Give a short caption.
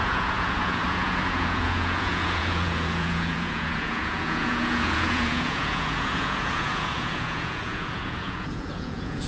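Street traffic noise.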